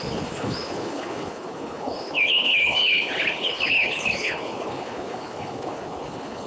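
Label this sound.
songbird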